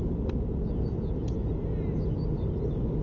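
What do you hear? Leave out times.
Steady low rumble of traffic on an elevated expressway.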